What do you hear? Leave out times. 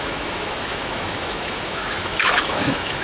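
Water splashing and sloshing as a fish net is worked by hand through shallow pond water. A quiet stretch comes first.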